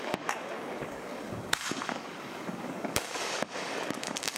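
Consumer aerial fireworks going off: four sharp bangs of bursting shells over a continuous dense crackle of crackling stars.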